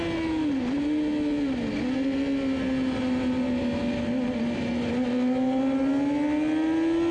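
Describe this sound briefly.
Middleweight supersport race motorcycle's engine at race pace, heard from on board.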